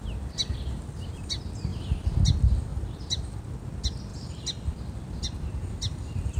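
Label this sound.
bird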